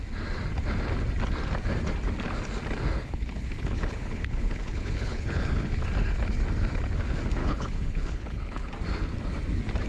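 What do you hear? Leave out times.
Mountain bike descending a rough dirt trail at speed: a steady rumble of tyres on dirt and wind on the microphone, with frequent short clatters and knocks from the bike jolting over rocks and roots.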